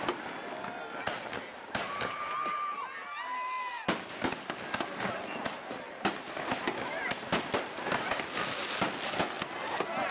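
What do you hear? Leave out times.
Aerial fireworks bursting.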